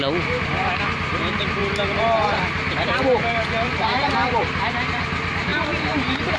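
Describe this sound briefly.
A công nông farm tractor's single-cylinder diesel engine running steadily to drive a water pump, with people's voices over it.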